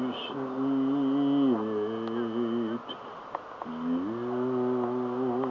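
A man humming low, long-held notes, each a second or more, stepping slightly in pitch, with a short break a little past the middle.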